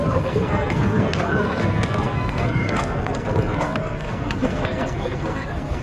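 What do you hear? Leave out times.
Indistinct voices at a distance, chatter and a few drawn-out calls, over a steady low rumble, with a few sharp clicks.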